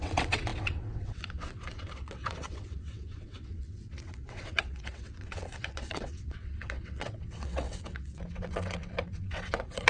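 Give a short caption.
Vinyl stickers and paper handled close up: slid out of clear plastic bins and laid onto packaging, with rustling and frequent sharp clicks and taps.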